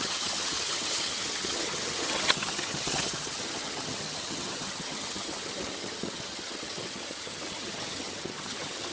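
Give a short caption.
Skis hissing steadily as they slide over snow during a ski-touring descent.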